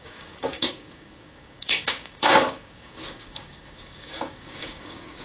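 Automotive wiring harness being handled and pulled apart by hand: a few sharp snaps and clicks, the loudest about two and a half seconds in with a short rasp after it.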